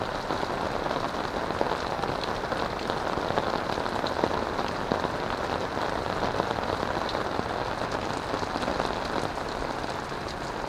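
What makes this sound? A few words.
rain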